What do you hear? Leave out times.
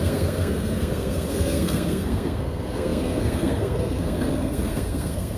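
A freight train's cars rolling past close by: a steady, loud rumble of steel wheels on rail with repeated clacks as the wheels cross the rail joints.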